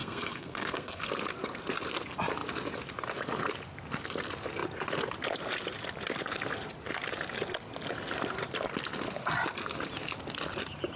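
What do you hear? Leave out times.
Bare hands digging and scooping through thick wet mud: a dense, irregular run of squelches and wet slaps.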